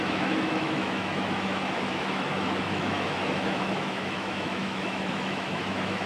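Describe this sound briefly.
Large roll-turning lathe running as it machines a grooved steel rolling-mill roll.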